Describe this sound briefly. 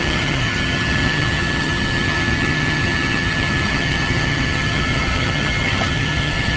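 Helicopter cabin noise in flight: the steady drone of the rotor and engine, with a constant high whine over it.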